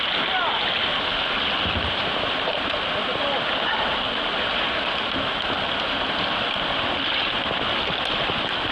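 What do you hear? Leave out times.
Shallow river water rushing through a logjam of fallen trees, a steady wash, with a few light knocks along the way.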